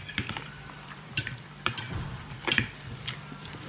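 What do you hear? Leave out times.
Cutlery clinking and scraping against a dish during a meal.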